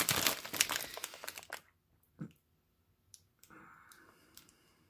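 Plastic pepperoni-slices bag crinkling as it is turned over in the hand. The crinkling is loud for the first two seconds and then dies down to a click and a few faint rustles.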